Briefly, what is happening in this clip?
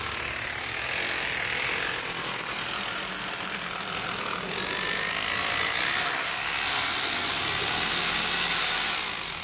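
Electric hammer drill running almost without pause while setting dynabolt anchors in a terrace column.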